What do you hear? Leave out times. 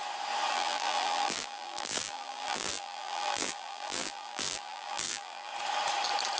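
Electric arc welder tack-welding steel L-angle pieces onto a driveshaft tube: a long stretch of steady crackling arc noise.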